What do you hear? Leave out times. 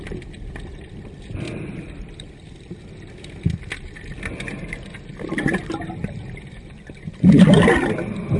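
Muffled rush and gurgle of spring water welling up, heard through a camera held underwater, with bubbles streaming past.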